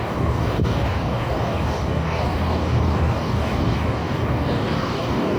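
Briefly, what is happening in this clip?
Recycling truck's diesel engine running steadily some way off, a low rumble.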